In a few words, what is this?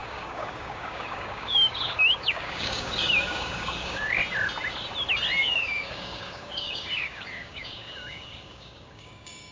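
birds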